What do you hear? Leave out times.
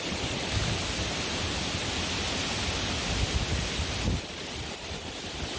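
Waterfall: a steady rush of falling water.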